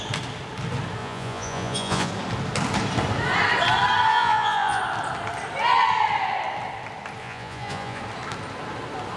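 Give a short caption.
Indoor volleyball rally: sharp smacks of hands on the ball and of the ball on the wooden floor, short high squeaks of sneakers on the court, and players calling out.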